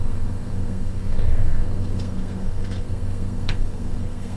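Scattered light clicks and ticks of small metal airgun parts being handled and screwed together by hand, a few close together near the start and single ones later, over a steady low hum.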